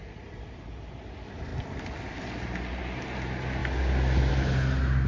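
A road vehicle approaching along the road, its engine hum and tyre noise growing steadily louder, loudest about three and a half to four and a half seconds in.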